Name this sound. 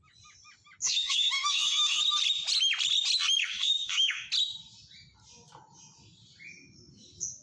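lory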